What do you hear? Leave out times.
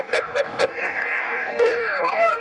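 Distant voices coming in over a Uniden Grant LT radio on 27.085 MHz, thin and garbled, with crackling static clicks throughout.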